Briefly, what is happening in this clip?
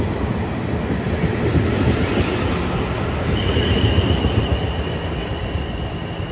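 Class 450 Siemens Desiro electric multiple unit pulling away from the platform. Its traction equipment whines in a series of rising tones as it gathers speed, over the rumble of the wheels on the rails.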